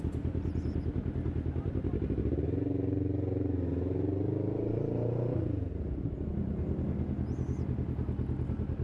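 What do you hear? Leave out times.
Scooter engine running while riding slowly in traffic, its note rising as it speeds up and dropping as it slows, several times over.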